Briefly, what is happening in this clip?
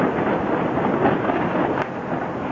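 Wind buffeting the microphone over rushing water: a loud, steady, dense crackle with no engine tone in it.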